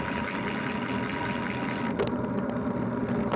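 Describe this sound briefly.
Road noise from an action camera mounted beside a road bike's front wheel at speed: a steady rushing hum of the tyre on coarse tarmac, with wind and small rattling clicks.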